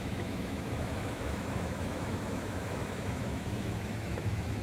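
Steady rush of falling water from a nearby waterfall, even and unbroken, with one faint click near the end.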